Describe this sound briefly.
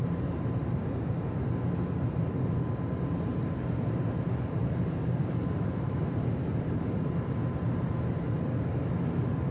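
Ship's machinery running with a steady low drone and a faint constant whine above it, unchanging throughout.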